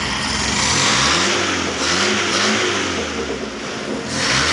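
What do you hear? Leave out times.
Toyota 4K four-cylinder carbureted engine running.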